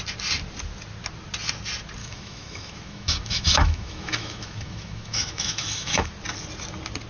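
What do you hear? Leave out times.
A knife cutting and splitting thin wooden sticks on a wooden chopping block: quiet scraping of the blade on the wood, with four sharp clicks as it cuts through.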